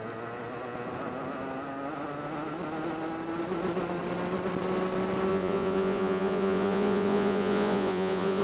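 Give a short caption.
Racing kart engine heard from onboard.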